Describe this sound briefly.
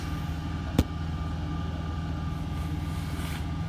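Z20500 double-deck electric train standing still at a platform, its onboard equipment humming steadily in a low, even drone with a few fixed tones.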